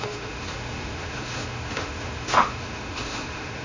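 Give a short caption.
Plastic air filter housing and foam filter element being handled and fitted on a small generator engine: a few scattered clicks and rubbing.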